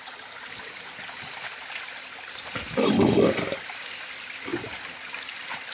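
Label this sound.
wild pig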